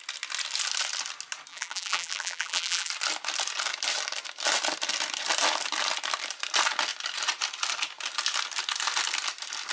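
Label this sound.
plastic wrapper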